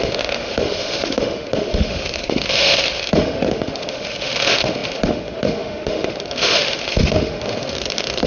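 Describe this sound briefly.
Many fireworks going off in quick succession.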